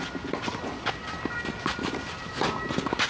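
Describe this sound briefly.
Tennis ball struck by rackets and bouncing on a clay court.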